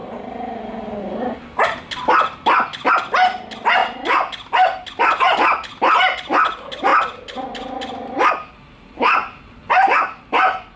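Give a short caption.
A Chihuahua and a Yorkshire Terrier barking rapidly and almost without pause, wary barking at an unfamiliar walking toy dog.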